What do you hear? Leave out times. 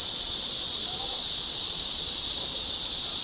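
A chorus of cicadas, a continuous high buzzing drone that holds steady without pause.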